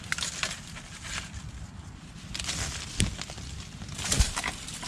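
Bare feet squelching through wet mud, an uneven run of steps, with two heavier thuds about three and four seconds in.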